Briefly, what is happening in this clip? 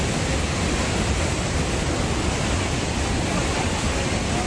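Loud, steady rush of Niagara's Bridal Veil Falls pouring down onto the rocks just in front of the listener, with the hiss of its spray.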